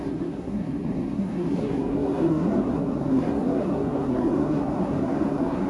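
Propane ribbon-burner forge running at heat: a steady rush of burning gas from the burners, a little louder from about two seconds in.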